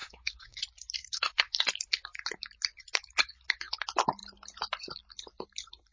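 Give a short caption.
A cat chewing and tearing at raw meat and chicken-breast purée, picked up by a clip-on microphone right beside the plate: a dense, irregular run of chewing clicks and smacks.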